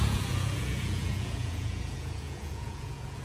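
Low rumble of a passing road vehicle, loudest at the start and fading away.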